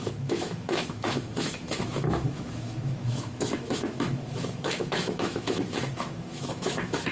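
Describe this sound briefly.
Tarot cards being shuffled by hand.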